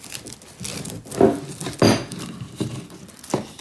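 Hands unlooping a braided rope strop from a twisted rope on a wooden table: rope rustling and sliding, with scattered taps and a sharp knock about one and a half seconds in.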